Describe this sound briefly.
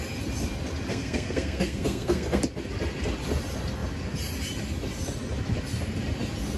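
Railroad tank cars of a freight train rolling past close by: a steady rumble of steel wheels on rail, with clacking over the rail joints and some high-pitched wheel noise.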